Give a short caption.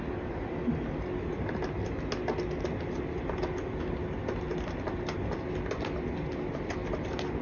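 Kitten playing in a plastic circle-track ball toy.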